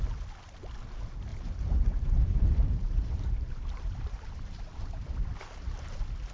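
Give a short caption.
Engine of an inflatable rescue boat running at speed, with a steady note over the rush of water and wind.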